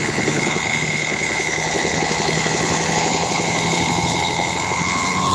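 49cc petrol mini dirt bike's small engine buzzing steadily as it is ridden along at speed, rising a little in pitch near the end.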